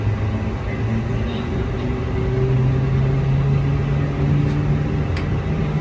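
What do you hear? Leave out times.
Electric multiple unit's traction motors humming as the train pulls away and gains speed, heard from inside the carriage.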